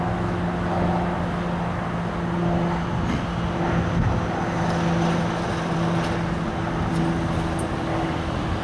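Freight train rolling away along the track, a steady rumble under a steady low hum, with a single short knock about four seconds in.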